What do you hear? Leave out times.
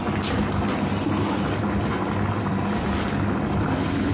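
Pot of lentil dhal simmering in tomato sauce on a gas hob while a spoon stirs it: a steady bubbling hiss.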